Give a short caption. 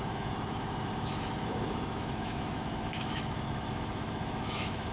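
Biscuit production line machinery running steadily, with a constant high whine and a few brief hisses now and then.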